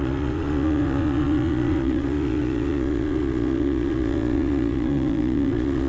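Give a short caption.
CFMoto 450SR's parallel-twin engine under way, its note rising steadily as it pulls.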